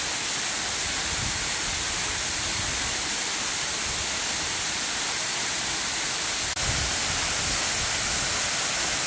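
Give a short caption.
Waterfall cascading down a rock face onto boulders and a pool.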